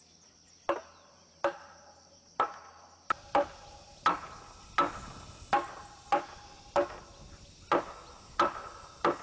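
A hand tool repeatedly striking a wooden post of a timber house frame: about thirteen hard blows starting a second in, roughly one and a half a second, each with a short woody ring. Insects chirr steadily underneath.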